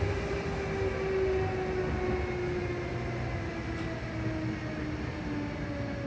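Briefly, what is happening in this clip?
Sanyo Electric Railway train running and slowing, the whine of its traction motors falling steadily in pitch as it brakes for a station.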